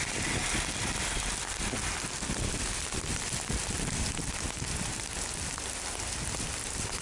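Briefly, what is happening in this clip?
Heavy downpour mixed with small hail falling on wet asphalt: a steady hiss of rain scattered with many sharp little ticks of hailstones striking the ground.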